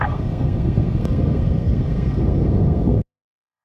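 Wind buffeting the microphone of a moving motorcycle, over steady engine and road noise, with a brief horn toot right at the start. The sound cuts off suddenly about three seconds in.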